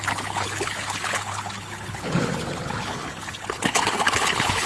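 Water splashing and trickling continuously as a dense crowd of fish churns and thrashes at the surface.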